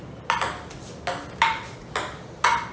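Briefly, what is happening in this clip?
Table tennis rally: the ball clicking sharply off the paddles and the tabletop, about ten hits in an uneven back-and-forth rhythm.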